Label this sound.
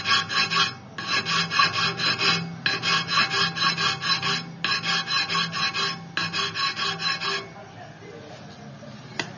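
file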